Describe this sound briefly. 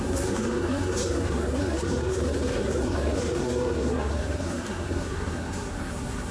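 Electrolux 12 kg top-loading washing machine on its spin cycle, spin-drying a load of sneakers.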